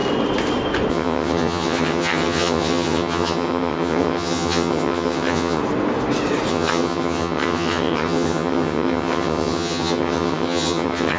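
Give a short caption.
Sheets of paper being leafed through and shuffled.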